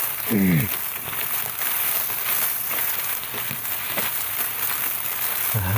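Dry grass crackling and rustling as handfuls are gripped and cut with a sickle (khurpa). Near the end a man's voice slides up into a long held sung note.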